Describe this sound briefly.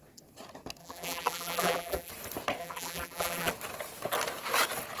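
Cardboard box and clear plastic blister packaging of toy cars being handled and opened.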